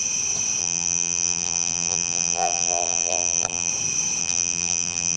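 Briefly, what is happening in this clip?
Insect chorus: several insects trilling steadily at different pitches, one of the higher voices dropping out briefly a few times.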